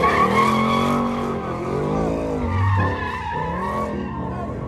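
A car doing donuts: the engine revs up and down in repeated surges while the spinning tyres squeal, fading somewhat toward the end.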